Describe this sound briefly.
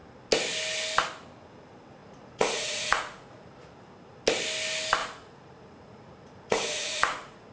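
Pneumatic air cylinder.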